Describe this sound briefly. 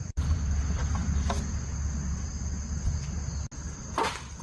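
Machete chopping bamboo.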